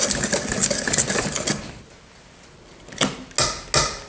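A stand mixer's balloon whisk, worked by hand, stirring cake batter in a stainless steel bowl to mix in baking powder: a quick run of light clicks and scrapes of wire on metal that stops about two seconds in. A few sharp clicks follow near the end.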